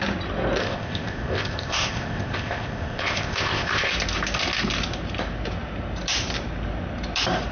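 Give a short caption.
Irregular light clicks and knocks of small objects being handled, over a low steady hum.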